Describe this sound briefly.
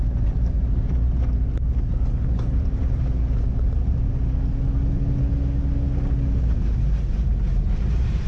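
A car's engine and road noise are heard from inside the cabin, driving on a wet dirt road. The engine note rises a little.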